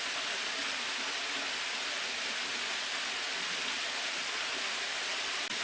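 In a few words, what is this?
river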